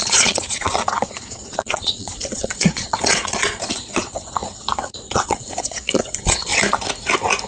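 Labrador chewing and crunching carrot pieces, with many irregular sharp crunches and clicks of its teeth.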